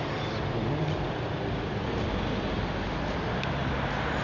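Road traffic on a busy city street: motor vehicles' engines and tyres going by in a steady, loud wash of noise with a low engine hum.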